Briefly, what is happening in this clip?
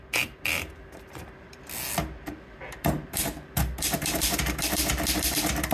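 Royal Portable Model A manual typewriter being typed on: three long runs of rapid key strikes, the typebars clacking against the platen, with short pauses between them where a new line is started. A few scattered clicks come first as the paper is fed in.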